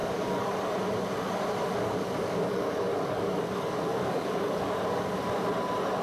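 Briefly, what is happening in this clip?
Steady road and engine noise heard inside the cabin of a moving car, even and unchanging throughout.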